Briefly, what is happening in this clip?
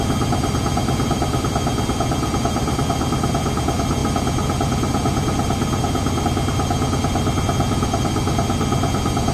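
Edesa front-loading washing machine in its spin cycle, running steadily with a constant motor whine over a fast low rumble; its drum turns on a broken spider arm.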